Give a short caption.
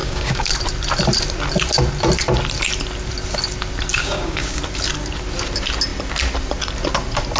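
Close-up chewing and mouth sounds of someone eating rice and curry by hand, with scattered wet clicks and light metallic jingles from bangles and fingers against a steel plate.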